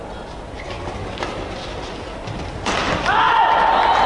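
Badminton rally in an indoor hall: a few faint racket strikes on the shuttle, then about three seconds in spectators start shouting loudly, several voices at once.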